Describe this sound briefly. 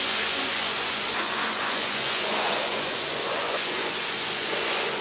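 Pressure washer spraying water onto a Jeep's body and wheel.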